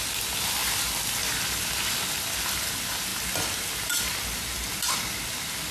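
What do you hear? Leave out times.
Pieces of tilapia sizzling as they fry in curry paste in a stainless steel wok.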